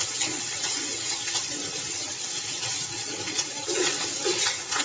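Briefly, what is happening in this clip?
Besan-coated okra frying in a stainless steel kadai: a steady sizzle, with a spatula stirring and scraping the pan in irregular short scrapes and clicks. The sizzle grows slightly quieter over the stretch.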